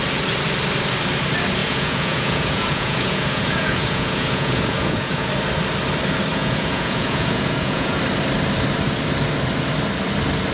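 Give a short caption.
Several portable engine-driven dewatering pumps running together at a steady pace, a continuous drone with a few constant engine tones, pumping water out of the flooded hull.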